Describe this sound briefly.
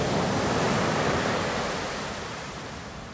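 Ocean surf: waves rushing in and washing back.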